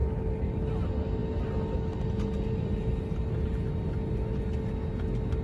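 Cabin noise inside an airliner taxiing after landing: a steady low rumble with a constant hum running through it.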